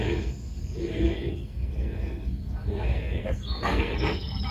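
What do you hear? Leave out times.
Puppies panting faintly after rough play.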